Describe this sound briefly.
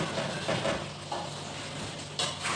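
A spatula stirring food in a wok, knocking and scraping against the pan in irregular clatters.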